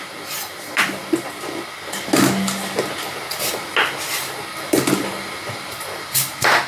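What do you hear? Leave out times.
Kitchen knife chopping raw carrot into thick chunks on a cutting board.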